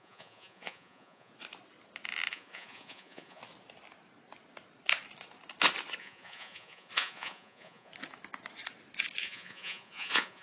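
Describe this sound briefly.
Cardboard box and wrapper of ZINK photo paper being opened by hand: tearing and crinkling in several bouts.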